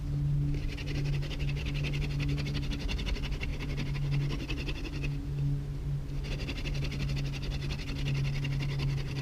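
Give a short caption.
Wooden hand-drill spindle spun between the palms in a fireboard notch.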